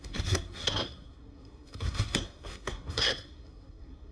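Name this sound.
knife chopping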